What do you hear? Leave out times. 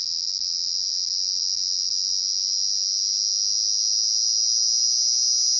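A cicada singing.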